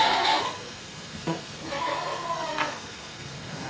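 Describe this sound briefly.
Sheep bleating: two long, wavering calls.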